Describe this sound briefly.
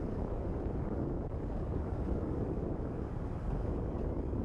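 Steady rush of wind and road noise on the microphone of a motorcycle cruising at a constant speed, with no engine note or motor whine standing out.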